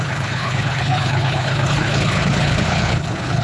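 John Deere tractor's diesel engine running steadily at low revs while reversing a loaded trailer, with a short dip in level near the end.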